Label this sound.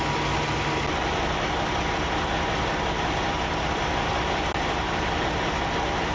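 diesel engine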